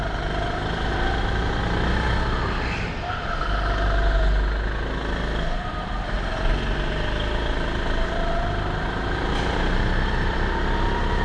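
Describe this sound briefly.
Go-kart engine heard from on board during a lap, its pitch rising and falling again and again as the driver accelerates on the straights and lifts for the corners, over a heavy low rumble.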